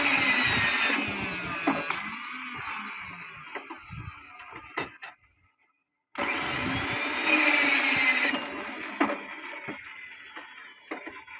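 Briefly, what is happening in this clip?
Electric rebar bending machine running as its turntable bends steel reinforcing bar into stirrups, with a whine that rises and falls.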